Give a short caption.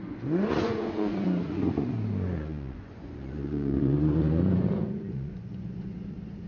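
Single-turbo BMW 335i's 3.0-litre N54 inline-six with a 3.5-inch single exhaust accelerating away.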